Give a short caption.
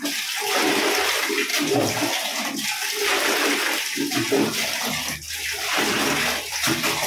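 Water scooped from a plastic bucket with a plastic dipper and poured into a plastic basin, splashing unevenly through repeated scoops.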